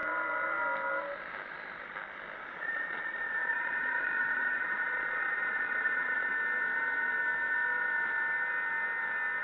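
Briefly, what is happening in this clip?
Unexplained radio signal heard through a receiver: a chord of several steady whistling tones held over a hiss.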